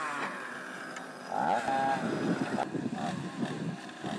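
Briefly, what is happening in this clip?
A radio-controlled monster truck's small engine revving up and dropping back again and again as it is driven, with a steady high tone underneath.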